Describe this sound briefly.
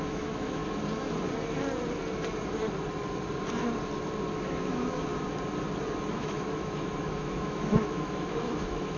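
Honeybees buzzing close up at the hive entrance: a steady drone with single bees flying near and away.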